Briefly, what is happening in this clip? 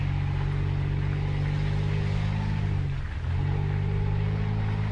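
Off-road 4x4's engine running steadily under load, heard from inside the cab.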